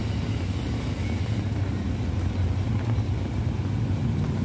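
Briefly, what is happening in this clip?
Slow street traffic on a wet road: car, truck and motorcycle engines running and idling close by, with tyres hissing on the wet asphalt.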